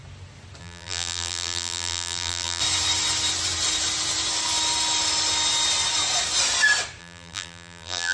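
Cordless drill boring a hole through a wooden board, its motor running steadily for about six seconds and then stopping with a click. Near the end the drill runs again briefly, rising in pitch as it spins up.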